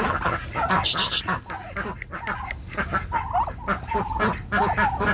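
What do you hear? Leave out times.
Domestic white turkeys calling at close range: a quick run of many short, pitched calls with little pause between them.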